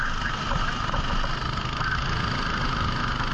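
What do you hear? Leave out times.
A 14 hp rental kart's engine running steadily, with no sharp revving changes.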